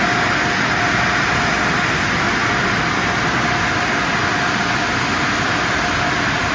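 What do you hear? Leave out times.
Car wash dryer blowers running, a steady rush of air with a faint steady whine through it, as they blow water off a car.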